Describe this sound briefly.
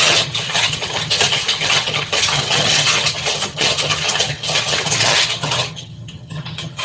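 Clear plastic bag crinkling and crackling as rock-hard brown sugar is squeezed and crumbled by hand inside it.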